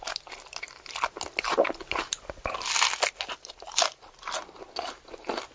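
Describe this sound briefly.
Tacos being eaten close to the microphone: dense crackly crunching and chewing.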